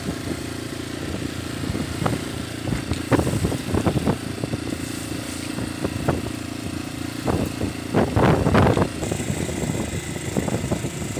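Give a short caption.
Small sailboat's engine running steadily.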